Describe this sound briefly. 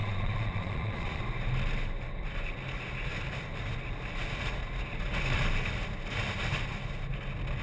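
Vehicle engine running with road and air noise as it drives along, picked up by a camera mounted on its hood.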